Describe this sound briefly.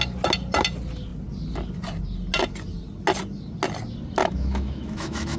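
Potato being grated by hand on a steel box grater over a metal tray.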